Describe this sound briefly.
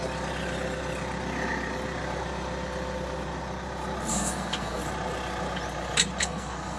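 Skid steer loader engine running steadily at idle.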